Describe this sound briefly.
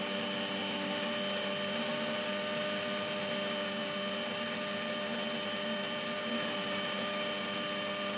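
Kitchen mixer grinder (mixie) grinding mustard seeds and fennel with salt into a paste: a few light clicks and knocks.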